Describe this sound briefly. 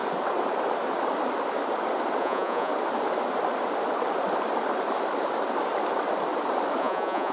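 Shallow mountain river flowing fast over rocks and riffles: a steady, even rush of water without distinct splashes.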